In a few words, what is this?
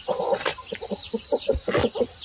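hand saw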